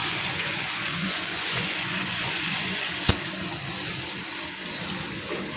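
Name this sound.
frying egg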